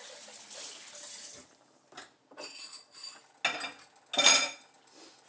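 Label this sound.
dishes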